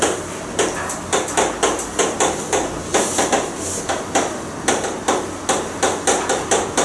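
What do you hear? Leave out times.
Chalk tapping and scratching on a blackboard as an equation is written out.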